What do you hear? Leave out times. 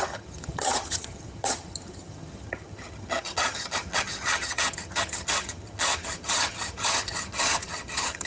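Craft knife cutting through paper-faced foam board, trimming the wingtip end caps flush with the wing.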